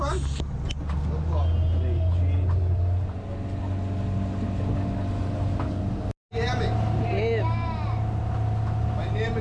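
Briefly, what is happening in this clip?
Tour boat's engine running steadily underway, a constant low drone with a steady hum above it.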